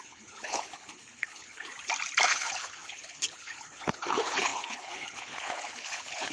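Shallow, muddy pond water splashing and trickling as people wade through it dragging a mesh fishing net, with a few louder splashes and a sharp click about three and a half seconds in.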